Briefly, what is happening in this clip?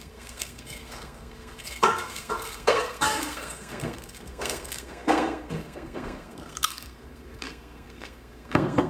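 Crisp oven-toasted coconut chips, baked with brown sugar, being bitten and chewed: dry crackling crunches in irregular clusters, loudest a few times, with a faint steady low hum underneath.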